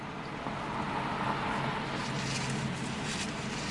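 Steady low hum inside a car's cabin, with faint chewing as a man eats a sandwich.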